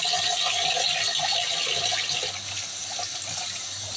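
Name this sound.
water tap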